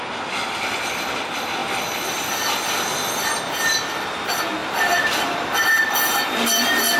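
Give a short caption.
A tram or light-rail train grows louder as it comes near.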